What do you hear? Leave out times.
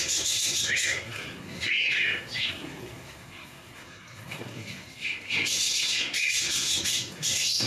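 A flock of budgerigars chattering with many short chirps and squawks.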